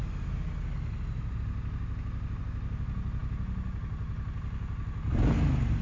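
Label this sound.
motorcycle engine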